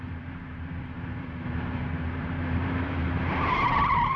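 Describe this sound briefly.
A small hatchback car drives up, its engine growing steadily louder. Its tyres squeal briefly as it brakes hard to a stop, and the squeal cuts off suddenly.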